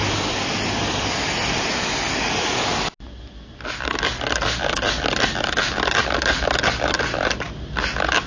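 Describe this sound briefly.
Mist nozzles on a garden hose spraying fine water mist with a steady, even hiss.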